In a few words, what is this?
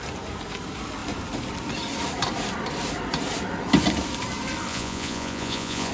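wok frying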